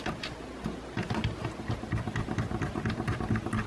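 Rapid, irregular small clicks and taps from a precision screwdriver driving the small screws into the plastic bottom shell of a DJI Mavic Air 2, with hands handling the drone body.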